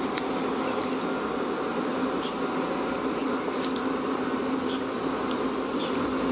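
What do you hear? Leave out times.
Insects buzzing in a steady drone, with a thin, high, steady whine above it and a few faint short chirps and ticks.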